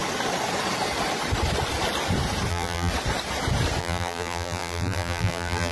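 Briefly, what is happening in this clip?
Water running in a narrow irrigation channel, a steady hiss.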